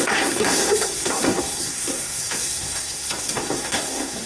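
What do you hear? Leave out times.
Sliced green chilies, shallots and garlic sizzling in oil in a nonstick frying pan.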